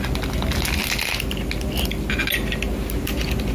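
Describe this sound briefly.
Small clicks and taps of a steel jigsaw blade being handled and fitted into the blade clamp of a Black+Decker jigsaw that is not running, with light rustling.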